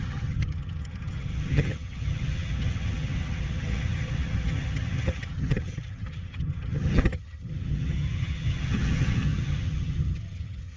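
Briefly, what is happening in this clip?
Skis sliding and carving over groomed snow while wind rushes over the action camera's microphone, with a few sharp knocks and brief lulls in the rush.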